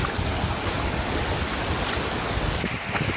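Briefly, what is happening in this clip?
Strong sea wind buffeting the phone's microphone in uneven gusts, over a steady hiss of ocean surf.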